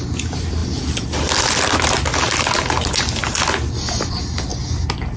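Crinkling and rustling of a snack wrapper being handled, loudest and busiest from about one to three and a half seconds in.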